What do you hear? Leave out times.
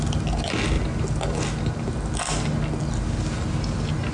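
Biting into and chewing a slice of crisp toast.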